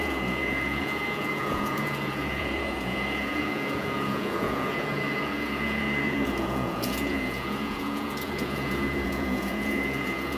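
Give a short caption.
Sanitaire SC886 commercial upright vacuum running steadily with a constant high whine as it is pushed over carpet, with scattered sharp clicks of grit and debris being sucked up.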